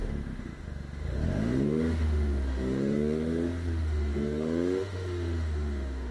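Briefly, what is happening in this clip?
Honda S660's 658 cc turbocharged three-cylinder engine running through a TRUST GReddy Comfort Sports GT-S rear exhaust. It idles steadily for the first part.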